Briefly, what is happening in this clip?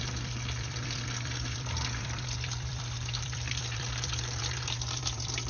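Dirty wastewater pouring steadily from a hose and splashing into a grated drain, over a constant low hum.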